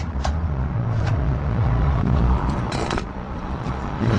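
Ratchet and socket clinking on the 4Runner's oil drain plug as it is loosened: a few sharp metal clicks, then a louder rattle near the end. A steady low hum runs underneath.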